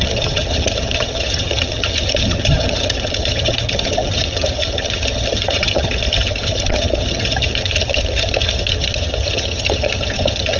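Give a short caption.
Underwater water noise: water rushing and bubbling past the camera with a deep rumble, and scattered small clicks.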